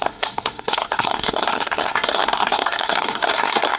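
A small group of people applauding: a few scattered claps at first, then dense, steady clapping from about a second in.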